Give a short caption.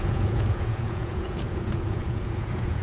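Steady low rumble of a bicycle ride.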